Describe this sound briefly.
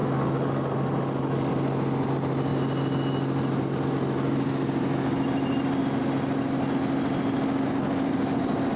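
Robinson R44 helicopter in steady flight, heard from inside the cabin: a constant drone of the piston engine and rotors with a low hum.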